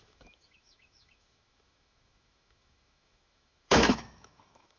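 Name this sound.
shotgun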